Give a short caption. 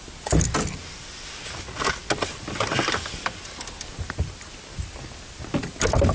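Scattered knocks and clatters of a landing net and fishing tackle against a canoe as a fish is netted and brought aboard.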